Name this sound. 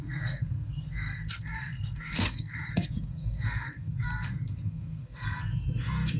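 crow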